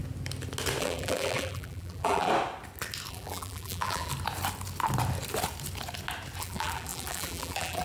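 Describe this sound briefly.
Pink slime squeezed out of a soft plastic pig-shaped container and worked by hand.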